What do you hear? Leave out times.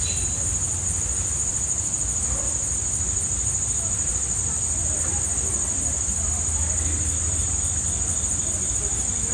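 Steady, high-pitched chorus of insects trilling in summer woodland, with a faint low rumble underneath.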